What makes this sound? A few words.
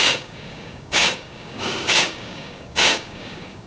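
nasal breathing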